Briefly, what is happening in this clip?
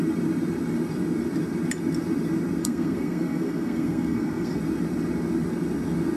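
Gas forge burner running with a steady low rushing sound, and a few scattered sharp metal clinks and taps from work on a wrought hook at the anvil and vise.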